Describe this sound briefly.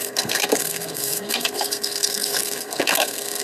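Dishes being washed by hand in a stainless steel sink: plastic food containers, a steel cup and spoons clinking and knocking against each other and the sink, with scrubbing and a short run of tap water.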